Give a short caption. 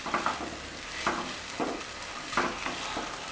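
Wooden spatula stirring and scraping spice-coated fried potato and raw banana pieces around a coated frying pan, with irregular scrapes over a steady sizzle of the mustard-oil masala frying.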